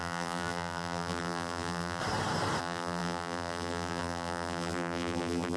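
City street ambience: a steady wash of traffic noise, getting a little louder about five seconds in.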